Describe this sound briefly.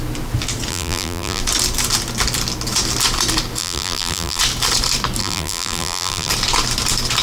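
Hands flipping and shuffling through a stack of Bowman Chrome trading cards, the stiff glossy cards sliding and clicking against each other in bursts of rustling, with a few sharp taps as cards are set down on the pile. A low steady hum runs underneath.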